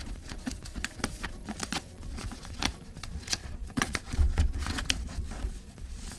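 A paper picture sheet rustling and clicking as it is pressed and worked into the corner slits of a plastic toy light-box screen. Many small irregular clicks, with a couple of louder thumps about four and a half seconds in.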